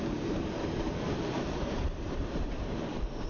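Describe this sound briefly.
Rhaetian Railway narrow-gauge train running into a station, the wheels squealing on the rails over steady running noise.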